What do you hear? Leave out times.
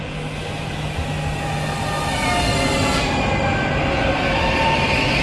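A train coming through the station, growing steadily louder, with a low steady drone.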